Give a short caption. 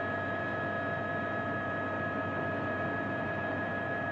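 Cabin noise of an Aérospatiale AS350B Squirrel helicopter in flight, with its Turbomeca Arriel turboshaft running: a steady whine of several held tones over a broad rush of engine and rotor noise.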